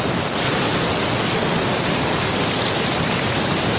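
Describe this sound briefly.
A fast mountain river running through whitewater rapids: a steady, unbroken rush of churning water.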